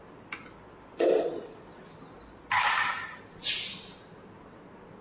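Short scraping strokes of a marker on a whiteboard: three loud strokes about a second apart, each fading quickly, after a light tap about half a second in.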